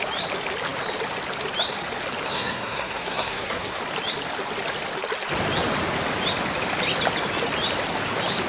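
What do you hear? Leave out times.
Steady rushing of a small stream running over rocks.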